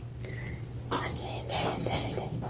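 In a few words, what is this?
whisper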